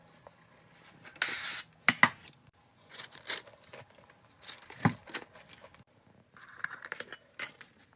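Kitchen handling sounds: irregular rustling and scraping, the loudest a short burst about one and a half seconds in, with a couple of sharp knocks.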